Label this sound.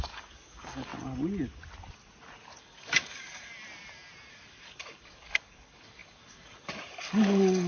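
wind, voice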